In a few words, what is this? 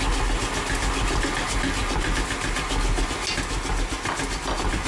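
stand mixer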